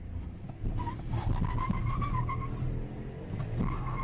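Car tires squealing through a sharp turn: a wavering squeal from about a second in until nearly three seconds, and again near the end. Under it runs the Ford Ka's small 1.0-litre engine.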